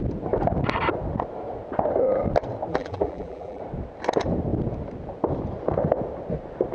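Wind buffeting the microphone, with a string of knocks and clatters as a rifle and gear bump against an SUV's door frame and interior while the shooter climbs in; the sharpest knock comes a little past the middle.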